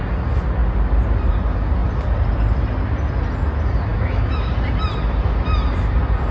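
Steady low outdoor rumble, with a few short bird calls about four and a half to five and a half seconds in.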